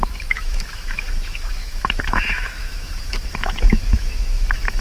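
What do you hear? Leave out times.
Small sea waves lapping and splashing against a waterproof camera at the water's surface.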